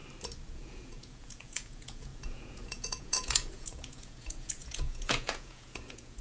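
Irregular light taps and clicks of hands handling a glass beer mug while vinyl lettering on it is repositioned.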